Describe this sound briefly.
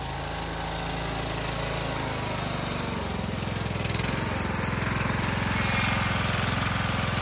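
Craftsman lawn tractor's engine running.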